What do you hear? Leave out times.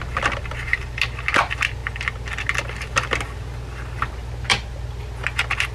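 Irregular clicks and rattles of small metal screws and reel parts being picked through by hand in a plastic parts container, with screws set down on a wooden workbench.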